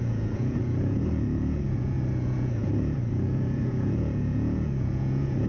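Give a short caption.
Dual-sport motorcycle's single-cylinder engine heard from the rider's own bike, accelerating up through the gears, its pitch climbing and dropping at each shift.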